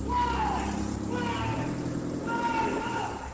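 Indistinct voices over a steady low rumble of a vehicle engine or traffic.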